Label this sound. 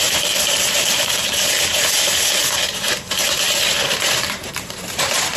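pouring gravel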